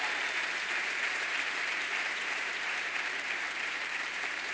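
A large congregation applauding, a dense, steady round of clapping that eases off a little toward the end.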